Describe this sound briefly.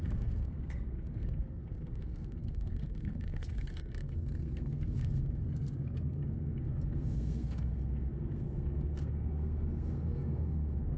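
A car being driven on the road, heard from inside the cabin: a steady low rumble of tyre and engine noise, with scattered light clicks now and then.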